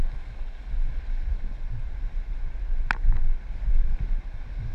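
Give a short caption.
River water rushing around an inflatable kayak, with wind rumbling on the microphone.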